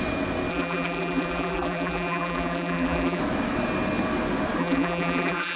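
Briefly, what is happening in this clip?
JR 115 series electric train at the platform.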